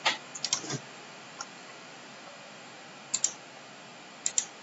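Computer mouse clicking: several short, sharp clicks, some in quick pairs, over faint background hiss.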